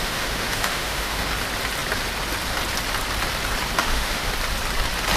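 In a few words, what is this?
rain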